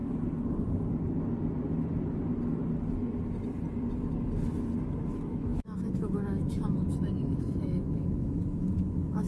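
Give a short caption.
Car driving along at speed, heard from inside the cabin: a steady drone of engine and tyre noise with a faint steady hum.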